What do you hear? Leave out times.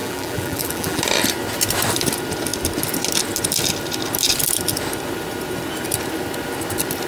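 Scattered light clicks and scrapes of a small screwdriver working tiny screws out of the frame of a brass HO scale model locomotive.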